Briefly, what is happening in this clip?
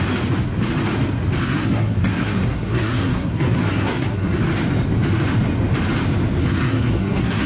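Double-stack intermodal well cars of a freight train rolling past at speed, a continuous rumble of steel wheels on rail.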